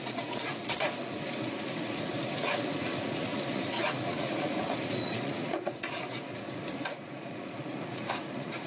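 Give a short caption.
Food frying in hot oil in a frying pan.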